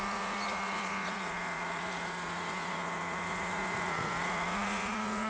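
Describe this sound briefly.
Nitro RC buggy engines buzzing as the cars race.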